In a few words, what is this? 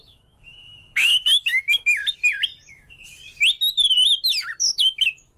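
magpie-robin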